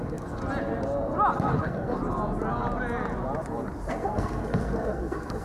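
Voices calling out across an outdoor football pitch during play, with a loud call and a sharp knock about a second in.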